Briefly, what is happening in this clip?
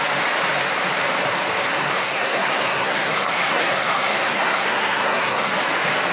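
Steady rush of flowing and falling water at a water treatment plant's stacked rapid sand filter.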